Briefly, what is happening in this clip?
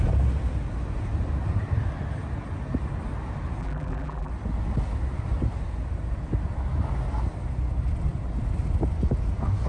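A car driving, heard from inside the cabin: a steady low rumble of road and engine noise.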